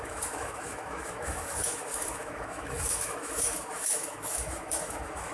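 Hairdressing scissors snipping through a held-out section of long hair, a series of short crisp snips starting about one and a half seconds in.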